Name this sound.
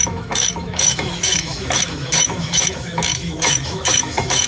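ratchet wrench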